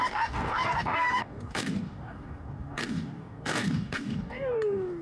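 Geese honking in rapid, overlapping high calls, which stop about one and a half seconds in; then three shotgun shots, the last two close together, and a single short call falling in pitch near the end.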